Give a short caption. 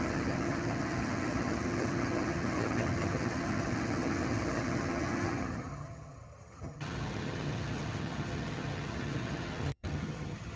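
Heavy diesel engine of earthmoving machinery, a motor grader, running close by at high, steady revs.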